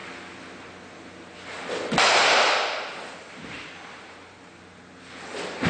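Karate kata movements: one sharp crack about one and a half seconds in that rings out in a large hall, with softer swishes and snaps of the uniform near the end.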